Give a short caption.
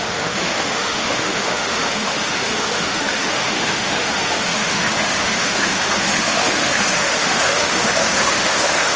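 Rapids on a small boulder-strewn river.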